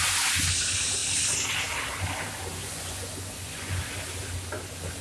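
Food hitting a hot pan on a gas range: a loud sizzling hiss that is strongest for about the first second and a half, then dies down to a softer sizzle.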